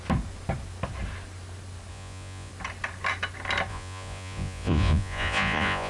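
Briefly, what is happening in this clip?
Irregular knocks and clatters of a paint roller on an extension pole being worked against a paint bucket and the wall, in several clusters, over a steady low hum.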